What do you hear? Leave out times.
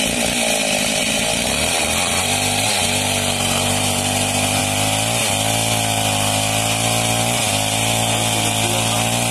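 Small two-stroke chainsaw ripping a log lengthwise along the grain.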